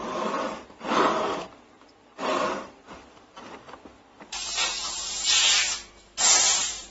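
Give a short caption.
Wooden stop block slid by hand along the fence of a drill press table: a series of short, soft scraping strokes.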